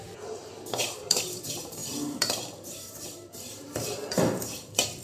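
Metal spoon scraping and knocking against a pan, stirring whole spices (coriander, cumin, mustard seeds, peppercorns) as they dry-roast. The strokes are irregular, several a second.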